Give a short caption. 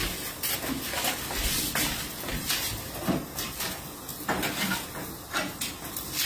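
Scattered light clicks and knocks of kitchen handling, including a utensil working in a frying skillet on an electric stovetop.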